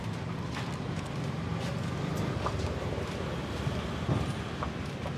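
Steady noise of street traffic, with scattered light clicks and two short high chirps near the end.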